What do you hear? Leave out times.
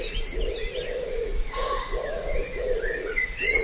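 Several songbirds singing in spring: many short, bright, rapidly repeated trills and chirps, one after another, over a faint low background hum.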